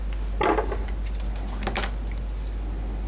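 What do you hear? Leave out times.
Ballpoint pen being uncapped and put to a plastic SIM card.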